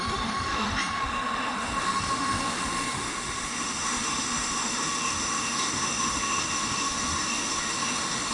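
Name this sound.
machinery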